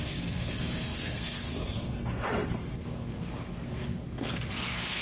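Kitchen tap running into the sink as hands are washed, shut off about two seconds in. A brief knock follows, and near the end the soft rustle of a paper towel as the hands are dried.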